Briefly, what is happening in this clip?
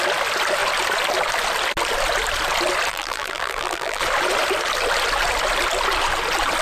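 Shallow rocky stream flowing over and between boulders: a steady rush of water with fine trickling and splashing mixed through it.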